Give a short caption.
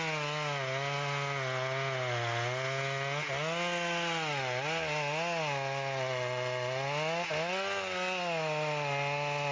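Chainsaw cutting through a large tree trunk during felling.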